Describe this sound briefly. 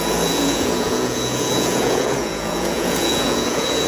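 Dyson V8 cordless stick vacuum running steadily with a high motor whine as its motorized cleaner head is pushed back and forth over carpet and a rug.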